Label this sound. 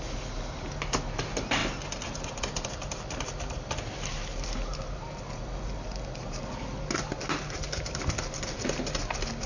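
small parts handling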